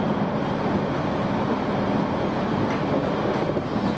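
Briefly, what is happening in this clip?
Jōban Line electric train running at speed, heard from inside the passenger car.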